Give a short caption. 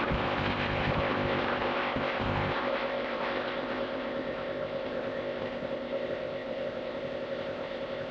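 Brushless electric motor and propeller of a small FPV foam wing whining at a steady cruise pitch (a Turnigy 2822 motor turning a 7060 prop), heard through the analog FPV video link under constant hiss and wind.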